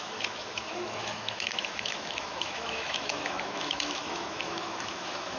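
Kittens crunching dry kibble: irregular sharp crunches and clicks, with a cluster of them about one and a half seconds in.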